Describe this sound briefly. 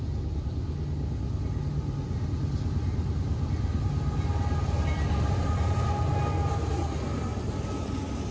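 Diesel locomotives leading a CSX ballast train approach and pass close by, their engine rumble swelling steadily and loudest as the locomotives go by.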